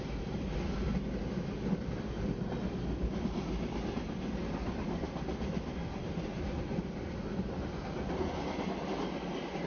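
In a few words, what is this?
freight train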